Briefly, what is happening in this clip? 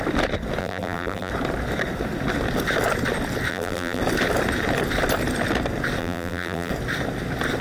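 Loud, steady rushing noise crowded with frequent small clicks and crackles, typical of wind and handling on a small action camera's microphone.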